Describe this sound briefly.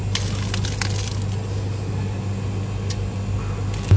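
Steady low hum from a shop's refrigerated display cases, their compressor and fans running.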